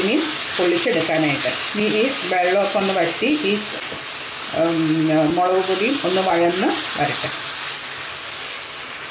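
Onion-tomato masala sizzling in a nonstick frying pan as it is stirred with a spatula. A woman talks over it for most of the time; near the end only the quieter sizzle is left.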